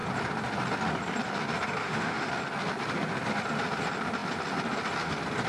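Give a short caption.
10¼-inch gauge steam train running steadily along the track, a continuous mix of wheel-on-rail noise and locomotive running sound.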